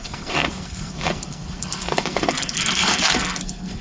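Quick rattling clicks of a fishing reel as a hooked blue catfish is played on a bent rod, densest and loudest a couple of seconds in, over a faint steady low hum.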